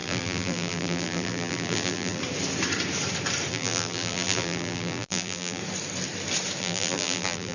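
Busy street-food stall din: a steady clattering and rustling noise with no clear speech, broken by a sudden silent gap about five seconds in.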